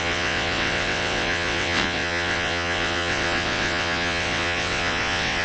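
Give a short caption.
Band sawmill's engine running steadily at idle while the log is positioned, with no cut under way.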